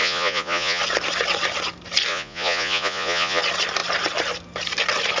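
Stirring a wet batter of grated zucchini and the wet ingredients for zucchini bread in a mixing bowl: a continuous scraping swish, broken by a few brief pauses.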